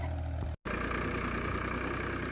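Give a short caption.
Ford 3000 tractor's three-cylinder engine running steadily under load as it drags a heavy tined cultivator through hard, stony ground.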